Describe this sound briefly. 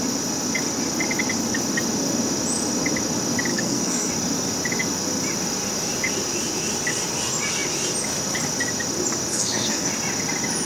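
Steady high-pitched insect chorus in summer woodland.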